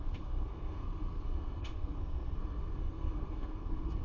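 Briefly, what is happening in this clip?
Laddomat charging unit's circulation pump running with a steady hum, while sharp ticks sound at irregular moments, about a dozen in all.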